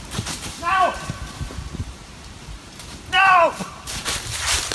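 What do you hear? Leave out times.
Leaf rake scraping through dry fallen leaves in repeated strokes, broken by four short shouted cries like "Oh!".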